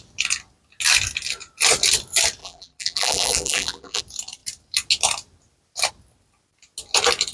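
Foil trading-card booster pack wrapper crinkling and tearing open in the hands, in several irregular crackly bursts with short pauses between.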